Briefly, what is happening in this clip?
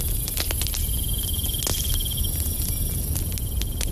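Driftwood campfire crackling and popping.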